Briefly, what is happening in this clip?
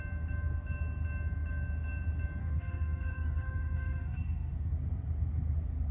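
Diesel-hauled train rumbling steadily as it runs by.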